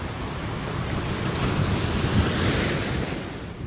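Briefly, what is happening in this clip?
Ocean surf washing ashore, a steady rushing noise.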